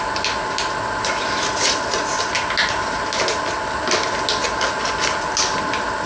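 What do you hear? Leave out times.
A butter block's wrapper being unfolded by hand, crinkling and rustling in a run of irregular short crackles.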